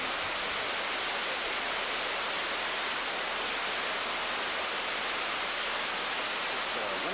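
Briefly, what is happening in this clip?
Steady rush of water running through fish hatchery raceways.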